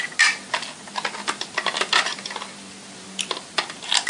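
Irregular small plastic clicks and taps as the opened plastic case of a toy quadcopter's radio controller is handled and turned over. The sharpest click comes about half a second in.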